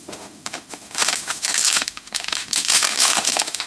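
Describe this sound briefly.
Wrapper of a Stadium Club Chrome baseball card pack being torn open and crinkled in the hands.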